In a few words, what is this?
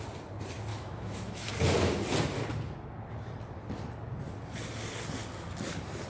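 water bottle case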